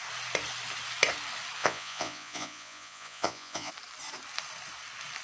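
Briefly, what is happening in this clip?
Metal spatula scraping and clacking against a wok as a sauté of shrimp paste, pork, onion and chili is stirred, the mixture sizzling steadily in the oil.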